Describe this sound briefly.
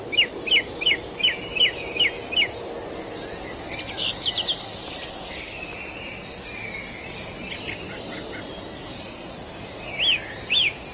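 Several birds singing.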